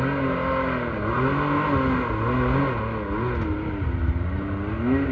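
Can-Am Maverick X3 side-by-side's turbocharged three-cylinder engine revving up and down in repeated surges as it climbs a steep, rutted clay gully under load.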